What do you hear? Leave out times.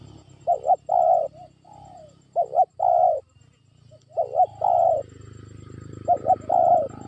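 Spotted dove cooing.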